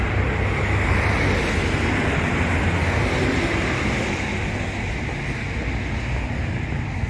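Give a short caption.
Steady outdoor city traffic noise.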